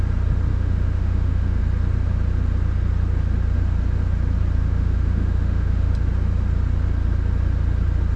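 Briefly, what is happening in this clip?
Cabin noise of a Subaru WRX being driven: a steady low rumble from its flat-four engine and the road, heard from inside the car.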